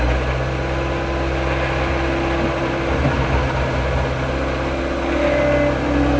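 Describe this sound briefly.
Bobcat 863 skid steer's turbocharged diesel engine running steadily as the machine drives and turns, with a whine over it that wavers in pitch.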